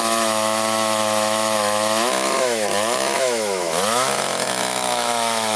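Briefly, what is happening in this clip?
Chainsaw running and cutting into a wooden block, its engine note dipping and climbing in pitch several times as the throttle is eased and squeezed. This is the rough shaping of a carved head.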